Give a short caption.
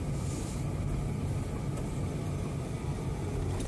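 Car driving.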